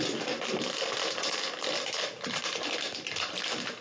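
Foil blind-bag packets crinkling and rustling as hands move them on a table, a dense run of small irregular crackles.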